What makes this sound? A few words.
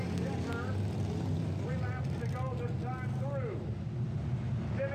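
race car engines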